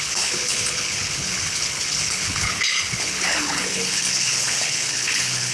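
Slices of meat sizzling steadily on an electric griddle. Chopsticks click against the plate a few times, loudest about two and a half seconds in.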